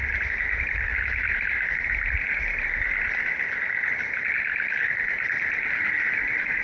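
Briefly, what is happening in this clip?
Insect chorus: a continuous, dense, fast-pulsing trill at one steady pitch.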